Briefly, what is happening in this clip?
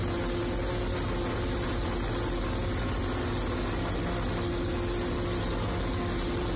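Fortschritt E-281 self-propelled forage harvester running steadily under load while chopping maize, heard from inside the cab: a constant engine drone mixed with the noise of the cutting machinery.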